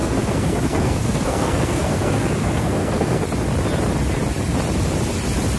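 Wind buffeting the microphone over the steady rush of breaking surf.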